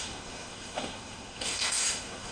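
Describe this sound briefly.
Plastic spoons clinking and scraping against glass tumblers of water as they are stirred, in a handful of separate short clinks.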